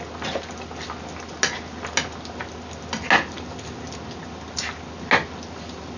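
A spoon stirring a thick chicken and potato stew in a pan, with about five sharp taps and knocks against the pan; the loudest comes about three seconds in.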